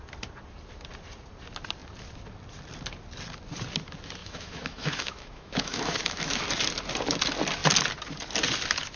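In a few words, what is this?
wrapping paper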